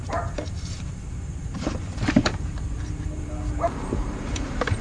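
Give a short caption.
Scattered clicks, knocks and rubbing of a 2008 Dodge Avenger's rubber air intake tube and plastic breather hoses being handled and pulled loose in the engine bay, over a low steady background rumble.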